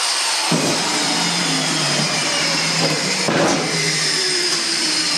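Angle grinder coasting down after being switched off, its whine falling slowly in pitch, with a few knocks from the steel seat pan being handled on the workbench.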